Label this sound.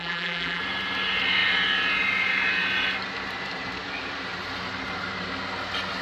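model train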